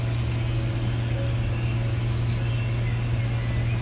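A steady low hum with a few faint higher tones, unchanging throughout.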